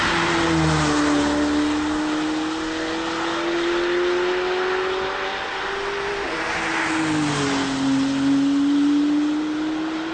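McLaren 750S twin-turbo V8 accelerating hard up a wet road: the engine note climbs steadily, drops at an upshift about six and a half seconds in, then climbs again as the car pulls away. A hiss of tyres on wet tarmac runs under it.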